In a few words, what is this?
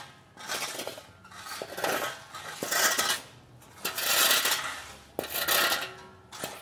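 shovel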